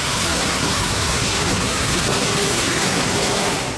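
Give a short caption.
Ocean surf.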